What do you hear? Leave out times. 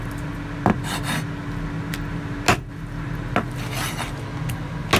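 Meat cleaver chopping raw chicken on a wooden cutting board.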